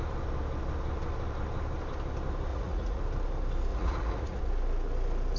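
Semi truck's diesel engine running steadily at low speed, heard from inside the cab, under a steady hiss of truck-wash water jets spraying.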